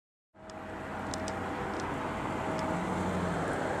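Diesel locomotive engine of a UP GP40-2 running out of sight, a steady low hum with a thin higher whine, cutting in suddenly about half a second in.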